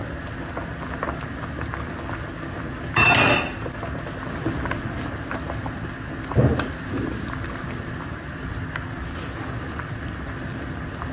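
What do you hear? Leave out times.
Lentil soup bubbling steadily in an enamelled cast-iron pot.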